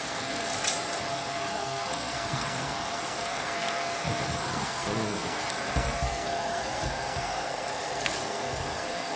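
Hair dryer running steadily, heating the sticky preservative wrapping on a rifle to loosen it. It gives an even rush of air with a constant whine.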